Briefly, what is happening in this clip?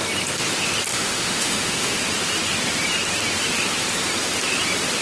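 Steady forest rain ambience: an even hiss of rain with scattered drops ticking, and a faint high chirring that swells and fades in the background.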